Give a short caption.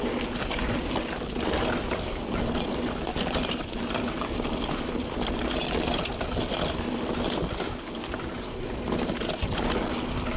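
Trek Marlin 7 hardtail mountain bike ridden along a dirt trail: a steady rush of tyre and wind noise, broken by frequent sharp knocks and rattles as the bike goes over bumps.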